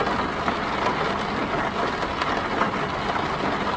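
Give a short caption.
Steady rain and city traffic noise, an even hiss that holds level throughout.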